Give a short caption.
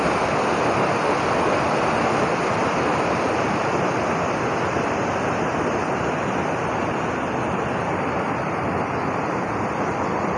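Fast river rushing over rocks.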